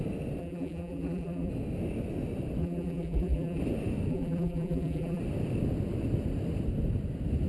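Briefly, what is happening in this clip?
Wind rushing over the microphone of a pilot-mounted camera during a paragliding flight, a steady rumbling buffet that swells and eases in gusts.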